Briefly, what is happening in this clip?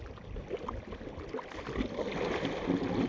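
Canoe paddles dipping and pulling through lake water in irregular strokes, with splashes close by and water washing along the hull of a large multi-person canoe.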